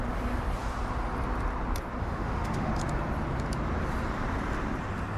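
Steady low outdoor rumble with no voice, and a few faint clicks in the middle.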